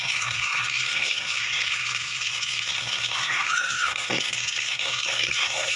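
Sauce base of onion, ginger, chili paste and bottled sauces sizzling in hot oil in a wok, stirred with a wooden spatula; a steady hiss.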